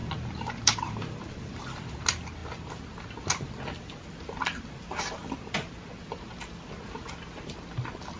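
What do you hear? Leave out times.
Close-miked chewing and wet mouth sounds of a man eating fried milkfish (bangus) belly.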